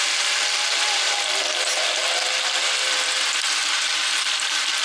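Masala with water and oil boiling and sizzling steadily in an open pressure cooker, a continuous hiss, with a faint tap about three and a half seconds in.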